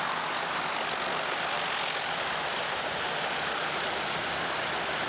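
Junkers Ju 52 trimotor's radial engines running on the ground, propellers turning: a loud, steady engine noise that holds without change.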